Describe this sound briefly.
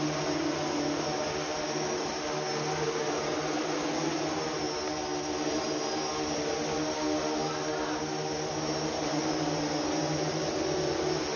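SK450-frame X8 octocopter flying, its eight motors and propellers making a steady buzzing drone with several pitched tones that waver slightly.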